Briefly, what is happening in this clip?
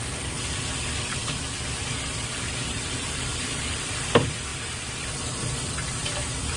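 Tap water running steadily onto a large stone flounder on a cutting board as it is rinsed and cleaned. A few short, sharp knocks come through the water noise.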